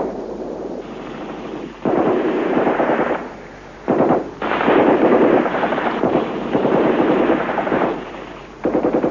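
Automatic gunfire in about six long bursts of rapid shots, each a second or so long, separated by short pauses.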